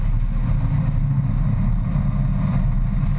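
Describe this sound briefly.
Honda Gold Wing motorcycle cruising at a steady road speed: a constant engine drone mixed with the rush of wind over the bike-mounted camera.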